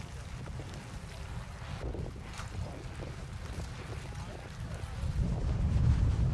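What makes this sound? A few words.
wind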